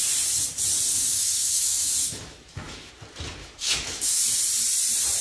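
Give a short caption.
Airless paint spray gun hissing in three trigger-pulled bursts, starting and stopping sharply.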